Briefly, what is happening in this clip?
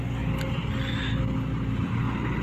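Diesel engines of a Volvo excavator and dump trucks running steadily, a low even hum.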